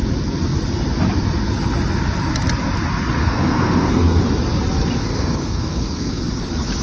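Steady rushing wind and road noise from riding a bicycle, with the wind buffeting the phone's microphone.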